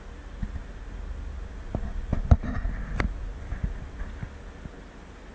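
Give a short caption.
Wind rumbling on the microphone.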